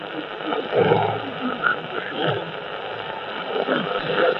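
Shortwave reception from a Barlow Wadley XCR-30 Mark 2 receiver's speaker: a weak voice broadcast half-buried in static and hiss.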